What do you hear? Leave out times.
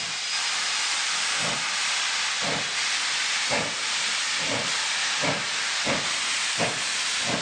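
Steam locomotive approaching with its cylinder cocks open, blowing a loud steady hiss of steam.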